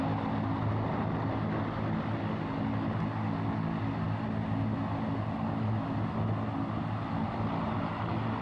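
ATR 42 twin-turboprop taxiing at low power: a steady drone from both engines and propellers, with a low even hum beneath a broad rushing sound.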